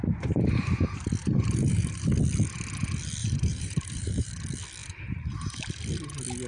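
Spinning fishing reel being cranked, its gears making a quick run of mechanical clicking and whirring.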